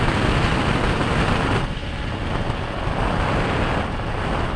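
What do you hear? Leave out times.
Loud rushing wind and propeller noise from an RC model airplane in flight, heard from its onboard camera, surging and easing as it banks and dives.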